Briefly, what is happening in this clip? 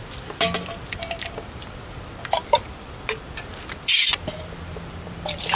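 Metal ladle clinking several times against a metal camping pot and cup as soup is served.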